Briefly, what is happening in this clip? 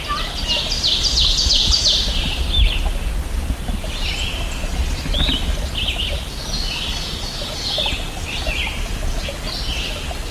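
Songbirds chirping and trilling, many short calls overlapping, over a steady low rumble.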